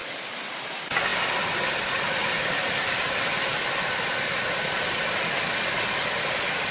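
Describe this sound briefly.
Horizontal band sawmill running, its blade cutting through a large log with a steady hissing machine noise.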